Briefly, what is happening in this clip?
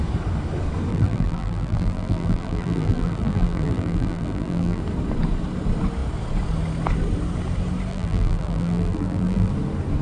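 A steady low rumble of engines going past.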